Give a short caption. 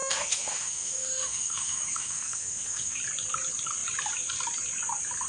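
Steady high-pitched drone of forest insects with scattered short bird chirps.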